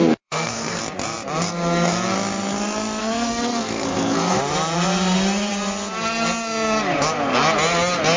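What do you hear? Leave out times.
1/5-scale HPI Baja RC truck's small two-stroke gas engine running hard.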